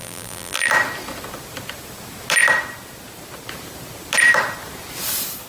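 Spektrum DX9 transmitter's scroll wheel clicked three times, evenly spaced about two seconds apart, each a quick double click with a short beep while stepping through the sub trim settings.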